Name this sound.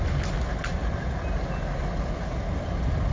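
train horn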